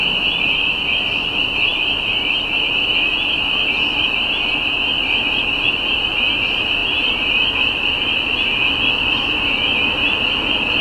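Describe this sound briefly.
Dense chorus of spring peepers: many high, short, rising peeps overlapping into one continuous, even chorus.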